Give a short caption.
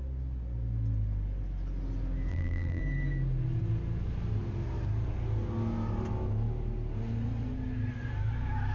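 Race car engine running continuously, heard from inside the cabin, its pitch rising and falling as the revs change.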